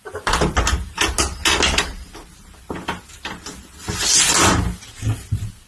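A cat jumping at an interior door and hanging from its lever handle: a run of knocks and scrapes against the door and handle, then a sharp latch click about four seconds in as the handle is pulled down and the door comes open, followed by a few softer knocks.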